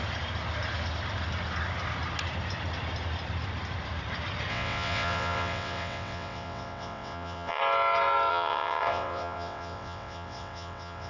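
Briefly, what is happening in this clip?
Amtrak passenger train air horn sounding several chord blasts over the low rumble of the moving train.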